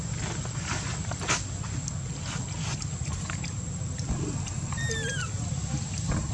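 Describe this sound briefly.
Outdoor ambience with a steady low rumble and scattered small clicks.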